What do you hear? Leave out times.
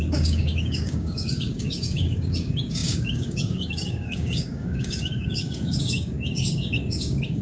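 A flock of young domestic chicks peeping continuously: many short, high chirps overlapping in a rapid, unbroken stream.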